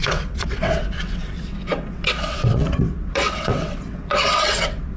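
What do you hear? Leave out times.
Kitchen knife slicing a green bell pepper into strips on a wooden cutting board. It starts with a few scattered cuts.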